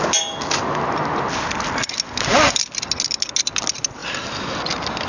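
Metal abseiling hardware (carabiners and a descender) clinking and rattling as a rope is handled, with a dense run of clicks about two and a half seconds in, over a steady hiss.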